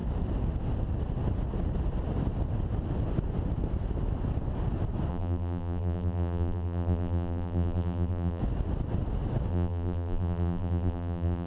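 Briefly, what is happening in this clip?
Steady wind rush on the microphone over the engine and road noise of a BMW touring motorcycle cruising at a constant highway speed.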